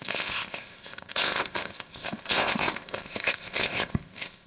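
A baseball card pack's crimped wrapper being torn open and crinkled by hand, in irregular crackling bursts with the loudest tears about one and a half and nearly two and a half seconds in.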